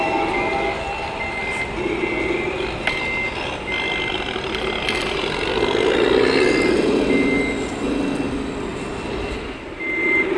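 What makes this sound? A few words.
reversing beeper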